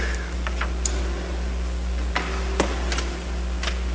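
About half a dozen faint, scattered clicks over a low, steady hum in a quiet room.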